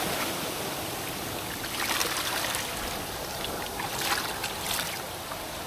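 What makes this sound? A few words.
surf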